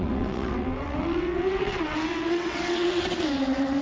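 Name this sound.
motorcycle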